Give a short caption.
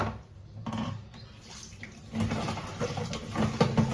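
Dishes being washed by hand in a stainless-steel sink: tap water running and splashing, with metal bowls and pots knocking and clinking against each other and the sink.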